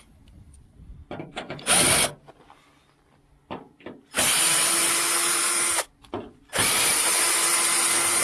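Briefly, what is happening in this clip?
Cordless drill backing out the sheet-metal screws that held a welded-in quarter-panel patch in place.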